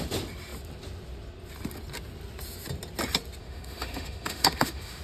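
Handling noise: a few sharp clicks and knocks, the loudest about four and a half seconds in, over a low steady rumble, as merchandise on a store shelf is touched and moved.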